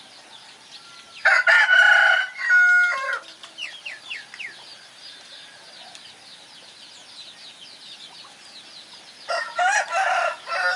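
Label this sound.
rooster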